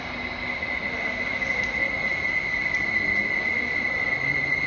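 Steady machinery noise: a high, constant whine over a hiss, growing louder over the first two seconds, then cut off abruptly just before the end.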